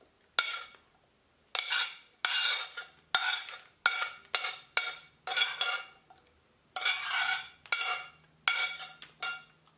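Metal spoon scraping and knocking against a ceramic plate and bowls while food is scooped and served: about fifteen short, ringing clinks and scrapes at an uneven pace.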